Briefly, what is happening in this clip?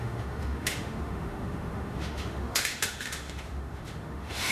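Burning steel wool spun on an electric drill: scattered clicks and crackles.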